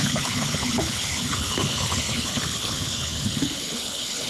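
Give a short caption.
Kitchen faucet running steadily into a bowl in a stainless steel sink, with water splashing as gloved hands swish and squeeze fish fillets to rinse the blood out.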